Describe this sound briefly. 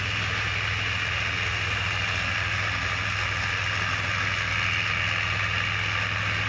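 Heavy diesel machinery engine running steadily at an even pitch, without revving.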